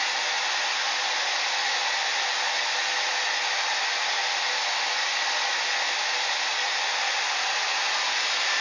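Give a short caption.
Hair dryer blowing steadily on a poodle's wet coat.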